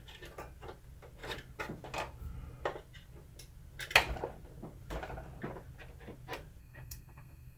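Small screwdriver poking and scraping at the lamp-cover interlock switch slot in a Mitsubishi WD720 projector's plastic housing: scattered light plastic clicks and taps, with one louder click about three and a half seconds in, while the switch is checked for jamming.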